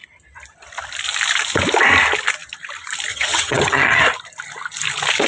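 Mugfuls of water poured over a person's head from a plastic mug during a bucket bath, splashing onto a concrete floor in separate pours about every two seconds.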